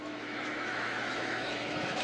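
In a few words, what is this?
nail gun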